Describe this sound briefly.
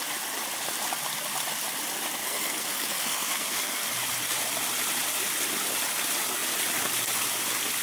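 Water gushing steadily from the side outlet of an open fire hydrant and splashing onto the pavement, an even rushing that does not let up.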